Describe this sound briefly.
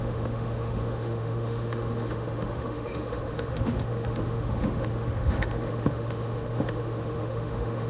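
A steady, unchanging hum made of several fixed pitches, with scattered light clicks and knocks over it.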